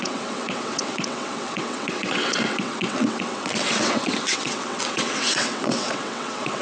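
Stylus tapping and sliding on a tablet's glass screen during handwriting: faint, irregular sharp clicks, a few a second, with soft scratching between them that grows busier about halfway through.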